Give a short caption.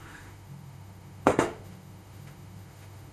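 Kitchen utensils against a bowl: a few sharp knocks as shredded chicken is tipped in from a container.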